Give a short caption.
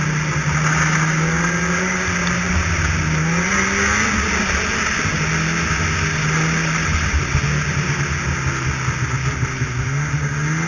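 Snowmobile engine running under a rider on a trail, its pitch rising and falling again and again as the throttle is worked.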